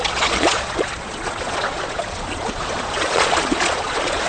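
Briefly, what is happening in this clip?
Water lapping with wind.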